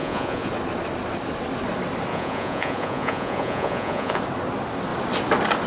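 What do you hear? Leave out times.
Hand-worked parts of a restored Atlas bench lathe clicking and knocking. One sharp click comes early.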